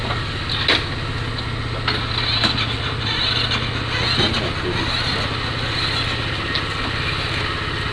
南寮村, Lüdao Township - Morning streets
Morning streets, In front of the convenience store
Taitung County, Lyudao Township, 31 October 2014